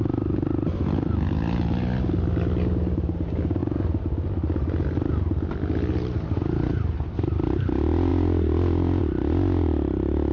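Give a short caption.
Dirt bike engine with an open exhaust pipe, running and rising and falling in pitch as the bike rides over a rocky trail, with clattering and scraping over the engine.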